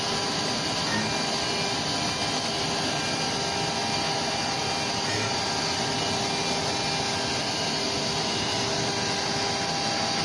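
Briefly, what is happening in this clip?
Large CNC wood router with carousel tool changer running: a steady whir of spindle and machinery with a few faint steady tones.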